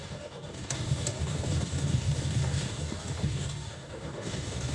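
Carbureted car engine starting from a deep-frozen cold soak on the choke and running unevenly; its sound sags about four seconds in, then picks up again.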